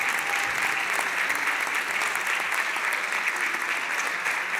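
Audience applauding steadily, a dense even clapping from a large crowd.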